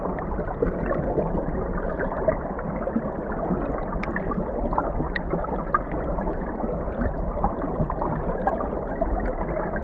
Meramec River, Valley Park, Missouri, USA - Meramec River Valley Park
Hydrophone recording of Meramec River at Valley Park
Missouri, United States